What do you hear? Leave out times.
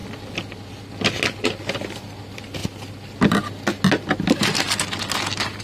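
Thin plastic LEGO polybag crinkling and rustling in bursts as it is handled and snipped open with scissors.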